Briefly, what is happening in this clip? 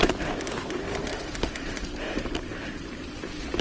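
Bafang BBS01 e-bike mid-drive motor whining at a steady pitch while riding down a muddy trail, over a hiss of tyres and mud spatter, with frequent sharp knocks and rattles from the bike jolting over the ground.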